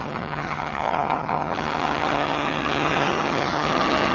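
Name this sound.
van engine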